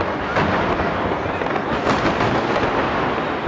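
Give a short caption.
Fireworks display going off.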